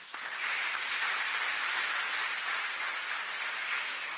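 Audience applauding, the clapping starting a moment in and then holding steady.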